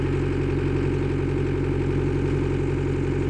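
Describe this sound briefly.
Gehl RT175 compact track loader's diesel engine idling steadily.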